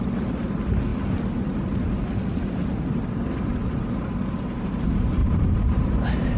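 Wind buffeting the microphone: a steady low rumble that grows louder about five seconds in.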